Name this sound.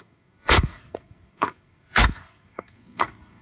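nail gun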